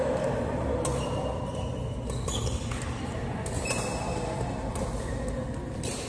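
A badminton rally in a large hall: several sharp racket strikes on the shuttlecock a second or two apart, with short high squeaks from shoes on the court mat, over steady hall noise.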